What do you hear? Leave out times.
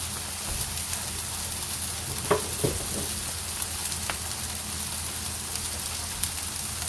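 Egg-battered pollack fillets sizzling steadily in oil in a flat pan. A few brief knocks sound over it.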